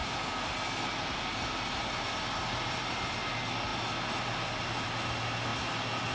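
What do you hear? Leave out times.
Jet airliner engines running with a steady, loud roar that slowly fades.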